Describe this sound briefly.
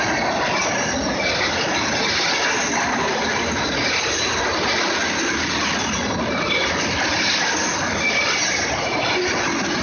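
A freight train of loaded ethanol tank cars rolling past close by: a loud, steady rumble and rattle of steel wheels on the rails.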